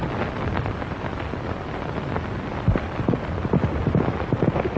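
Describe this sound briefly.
Action sound from a crackly early-1930s film soundtrack: an early open motor car running fast over rough ground, with several sharp cracks like gunshots.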